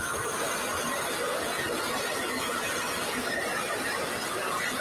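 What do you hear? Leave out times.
Handheld hair dryer running steadily over raccoon fur: a rush of air with a faint high whine.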